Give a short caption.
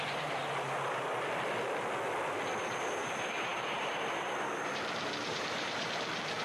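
Battle sound of a wartime air attack on a ship: continuous noise of warplane engines mixed with gunfire.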